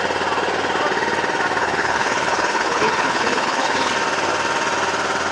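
Small engine of an Iseki walk-behind tiller running steadily with a fast, even chugging pulse, with people talking under it.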